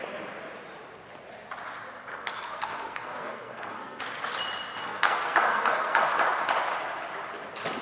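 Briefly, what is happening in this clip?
Table tennis balls clicking off paddles and the table in a large gym hall, over the chatter of many voices.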